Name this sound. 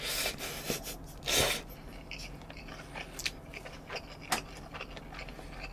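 chewing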